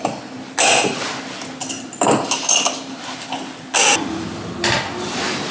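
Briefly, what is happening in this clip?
Glass clip-top jars with wire clasps being handled and set down: a series of small knocks and clinks of glass and metal.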